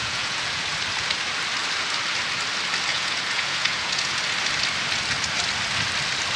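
Heavy rain falling steadily on trees and open ground, with small drops ticking close by.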